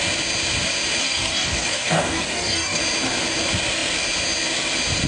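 Standing narrow-gauge steam locomotive with its fire up, a steady hiss of steam.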